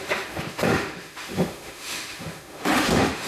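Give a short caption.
Cardboard box being opened by hand: rustling and scraping of cardboard flaps with scattered knocks.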